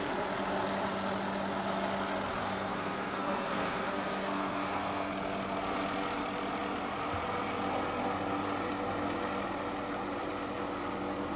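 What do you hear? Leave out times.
Small helicopter hovering overhead: a steady drone of rotor and turbine with a constant hum of several tones.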